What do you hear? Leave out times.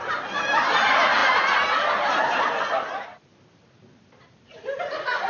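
Laughter in two stretches.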